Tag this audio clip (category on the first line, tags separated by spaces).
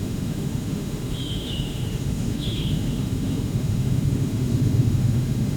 Soundscapes > Nature
natural-soundscape alice-holt-forest sound-installation Dendrophone weather-data soundscape data-to-sound phenological-recording nature artistic-intervention field-recording raspberry-pi modified-soundscape